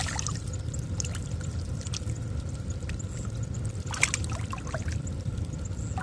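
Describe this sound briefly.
Gloved hands groping and splashing through shallow muddy water.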